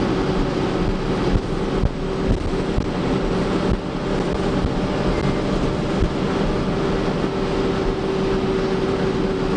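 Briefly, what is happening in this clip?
2011 Gillig Advantage transit bus running, heard from inside the passenger cabin: a steady drivetrain drone mixed with road noise.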